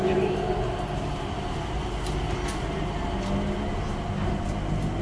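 Changi Airport Skytrain, a rubber-tyred automated people mover, running along its guideway, heard inside the car: a steady hum with a few held tones.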